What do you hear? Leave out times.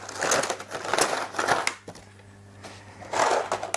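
Unpacking a scale-model kit: plastic and cardboard packaging crinkling and rustling, with handling clatter and a knock as the large die-cast metal engine part is set down.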